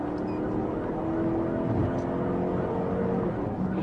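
Car engine accelerating, its pitch rising steadily for about three and a half seconds and falling back near the end.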